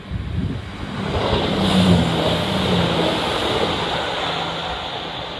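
Class 170 Turbostar diesel multiple unit passing close beneath, its underfloor diesel engines running with a steady low hum over wheel-on-rail noise. It swells to its loudest about two seconds in and begins to fade near the end. Wind buffets the microphone at the start.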